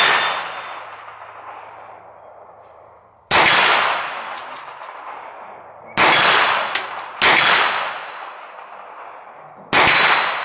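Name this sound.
carbine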